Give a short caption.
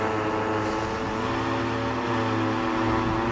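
Gas-powered ice auger engine running under load as it drills through river ice, its pitch repeatedly sagging and recovering as the bit bites into the ice.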